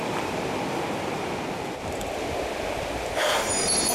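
Steady outdoor seaside background noise, a low even rush from wind and surf, with a brief louder sound about three and a half seconds in.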